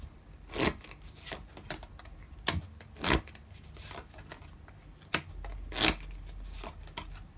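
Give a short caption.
Oracle cards being handled on a table: short, separate slides and taps of card on card, coming at irregular intervals.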